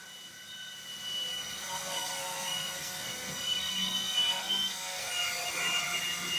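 Cordless drill running at low speed, spinning an intake valve chucked by its stem while a green Scotch-Brite pad is held around the valve head to scrub off baked-on carbon. The motor gives a steady whine that wavers a little in pitch, with the pad rubbing on the turning valve.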